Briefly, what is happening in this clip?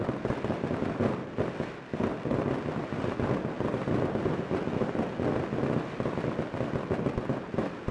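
Daytime fireworks display: a dense, continuous crackle of firecracker reports and small aerial shells bursting overhead.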